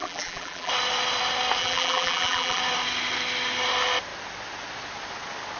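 Camcorder zoom motor whirring as the lens zooms in, a steady whine of several tones lasting about three seconds that starts and stops sharply, over a steady hiss.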